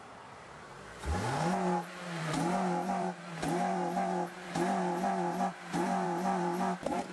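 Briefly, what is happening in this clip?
Car engine revved hard with the accelerator pumped in quick, repeated blips that keep it high.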